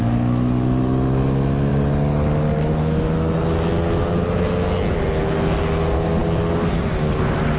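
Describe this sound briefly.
Motorcycle engine running hard at speed, its pitch climbing as it revs and dropping back again and again through gear changes and corners.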